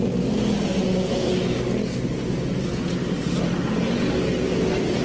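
A vehicle engine running steadily close by: an even, low drone that holds its pitch.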